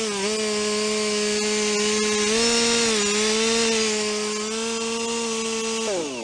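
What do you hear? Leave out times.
Cook's 3238 sawmill's 35 hp gas engine running steadily at speed, dipping briefly in pitch a few times.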